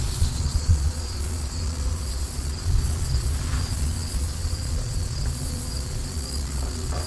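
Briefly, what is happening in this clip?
Steady insect chorus, a continuous high trilling like crickets.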